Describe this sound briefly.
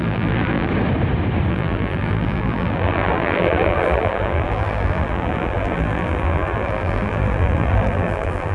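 Boeing 737-800's twin CFM56-7B turbofan engines at takeoff thrust, a steady loud jet rumble during the takeoff roll.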